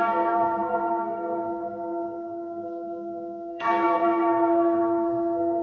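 Large church bell tolling twice, about four seconds apart; each stroke rings on and slowly fades.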